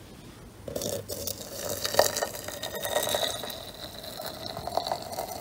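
Hot water poured from a small stainless pot into a ceramic teapot onto dried thyme leaves, starting faintly about half a second in with small crackles and splashes.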